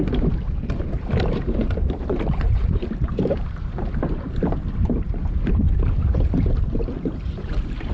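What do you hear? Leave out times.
Wind buffeting the microphone while small waves slap against a plastic fishing kayak's hull, with irregular light knocks and splashes throughout.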